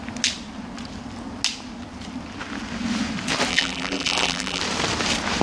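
Small campfire of wet oak crackling: four sharp pops about one to two seconds apart, with a soft hiss from about three and a half seconds in as the wet wood spits water.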